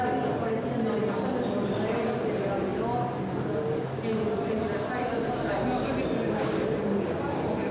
Cra., Medellín, Antioquia, Colombia - Ambiente bloque 10 piso 2 Universidad de Medellin 01
Sonido ambiente en el piso 2 del bloque 10 de la Universidad de Medellín en la Facultad de Comunicación, se escuchan voces, pasos, sillas moviéndose y un hombre tosiendo. También se escuchaban los estudiantes dirigiéndose a sus salones para las clases de las 10 am.
Coordenadas: 6°13'55.8"N 75°36'43.3"W
Sonido tónico: voces hablando.
Señales sonoras: tos de un hombre, silla arrastrada y risas
Grabado a la altura de 1.60 metros
Tiempo de audio: 4 minutos con 4 segundos.
Grabado por Stiven López, Isabel Mendoza, Juan José González y Manuela Gallego con micrófono de celular estéreo.
Antioquia, Región Andina, Colombia, 27 September 2021, 09:46